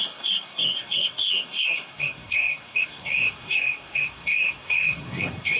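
A bird calling in a long run of short, falling whistled notes, about three a second, the series dropping to a lower pitch about two seconds in.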